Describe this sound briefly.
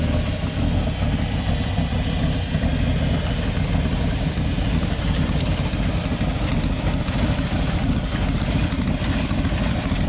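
A 427 cubic-inch stroker Ford V8 in a Cobra roadster idling steadily through custom side exhaust pipes.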